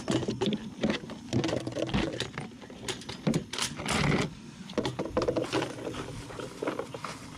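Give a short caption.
Irregular knocks, clicks and rustles of gear being handled: a plastic cooler and its lid being moved and knocked about.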